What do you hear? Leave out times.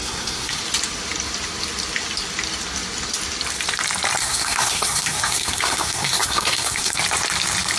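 Breaded horse mackerel fillets (aji fry) shallow-frying in oil in a frying pan: a steady sizzle with scattered pops and crackles.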